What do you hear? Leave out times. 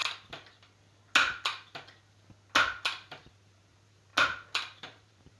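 Crosman Legacy 1000 multi-pump pneumatic air rifle being pumped up to charge it for a shot.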